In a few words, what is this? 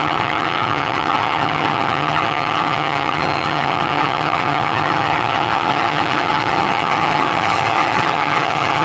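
race car engine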